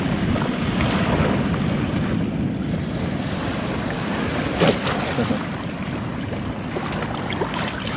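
Gentle lapping of shallow sea water around a wader's legs, with wind buffeting the microphone. A single sharp knock comes about four and a half seconds in.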